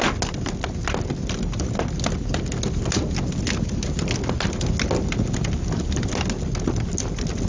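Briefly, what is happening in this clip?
Wood fire crackling in a fireplace: a steady low rumble of burning logs with irregular sharp pops and snaps.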